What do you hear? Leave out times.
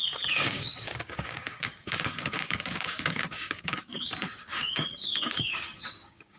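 A kitten's paws scratching and tapping on a woven plastic mat.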